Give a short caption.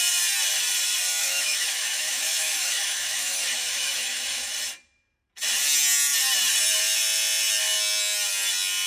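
Handheld power cutting tool running and cutting at a steel exhaust clamp, its pitch wavering under load. It stops and restarts several times, with two short blips in one pause.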